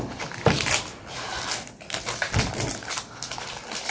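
Foil wrapper of a Pokémon card booster pack crinkling as it is handled, in short, irregular rustles.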